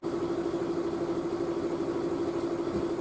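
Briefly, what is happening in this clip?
Fire engines' diesel engines running.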